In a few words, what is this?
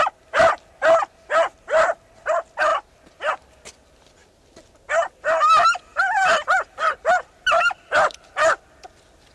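dog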